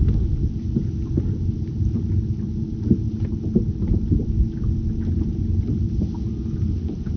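Wind rumbling on the microphone over an open boat deck, with small water slaps and ticks against the boat's hull and a faint steady hum underneath.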